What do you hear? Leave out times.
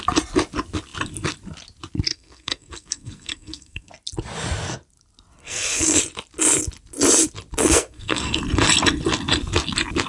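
Close-miked eating of malatang hot pot: wet chewing of soup-soaked ingredients.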